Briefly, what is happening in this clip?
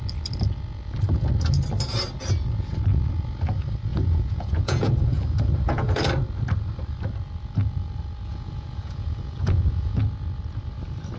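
Wind buffeting the microphone and water lapping against the hull of a small mud boat, with scattered knocks and clatter as a redfish is handled on the deck. A faint steady hum runs underneath.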